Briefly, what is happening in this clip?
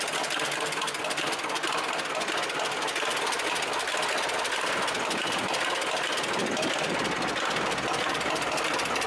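A 1936 John Deere unstyled Model B tractor's two-cylinder engine running steadily with an even, rapid pulsing beat.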